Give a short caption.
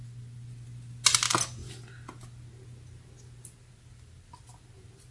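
Small metallic clicks of steel tweezers and brass key pins as pins are picked from a wooden pinning tray and set into a Euro cylinder lock's plug.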